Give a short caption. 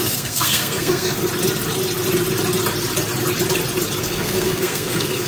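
Water running from a wall-mounted kitchen tap as hands are washed under it, with a steady hum in the flow.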